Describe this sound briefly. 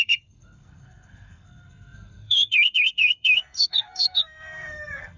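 Orange-headed thrush singing.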